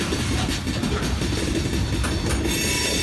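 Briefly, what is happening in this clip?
Freight train of covered hopper cars rolling past, a steady rumble of wheels on rail with occasional clacks.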